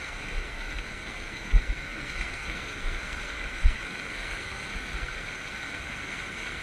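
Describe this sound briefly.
Shallow, fast river running over rocks: a steady rush of water.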